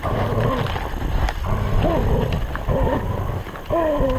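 West Siberian Laika hunting dogs calling in short pitched yelps and whines, about one a second, the last held for about half a second near the end, as they worry a bear that has just been shot.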